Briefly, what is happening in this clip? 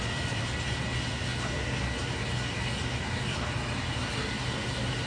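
Steady background hiss with a low hum and a faint thin high tone, unchanging throughout, with no distinct sound events.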